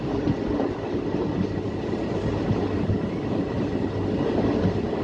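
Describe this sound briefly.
Passenger train running at speed, heard at an open coach window: a steady rumble of wheels on the rails, with scattered clacks over rail joints.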